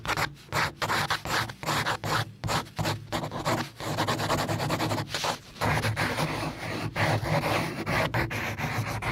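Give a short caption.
Mechanical pencil lead scratching on paper as it sketches circles and straight guidelines, in runs of strokes broken by short pauses.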